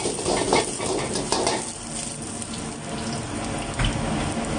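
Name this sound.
frying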